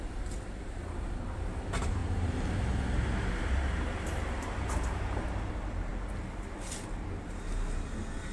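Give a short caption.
Steady low rumble of city traffic in the background, with a few brief faint clicks.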